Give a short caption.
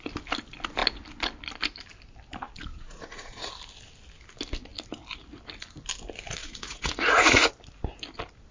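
Close-miked ASMR eating sounds: bites into and chewing of an Earl Grey cream-filled doughnut, with a few louder moments among the steady chewing.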